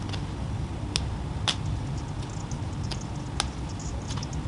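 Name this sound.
hand tool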